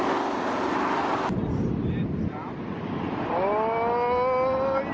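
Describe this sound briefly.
Audi Q7 engine revving hard while the SUV drifts on a snow-covered track.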